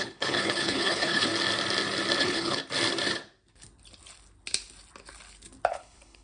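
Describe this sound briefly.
Electric mini food chopper's motor chopping leeks: a long run.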